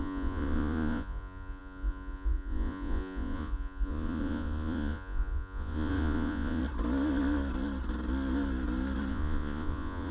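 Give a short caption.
Dirt bike engine revving up and down over and over as the throttle is worked, under a heavy low rumble.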